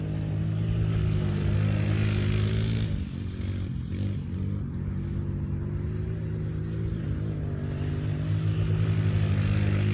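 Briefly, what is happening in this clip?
ATV engines running as quad bikes ride around a field, their pitch shifting as the riders throttle up and ease off, and growing louder at times as a quad comes nearer.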